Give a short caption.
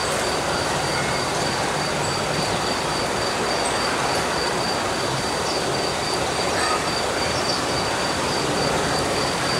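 An insect chirping in a steady, even run of high-pitched pulses over a constant outdoor background hiss.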